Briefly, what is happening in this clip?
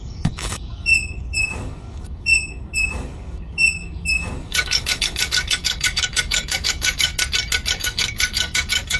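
Tractor engine sounds: a few clicks.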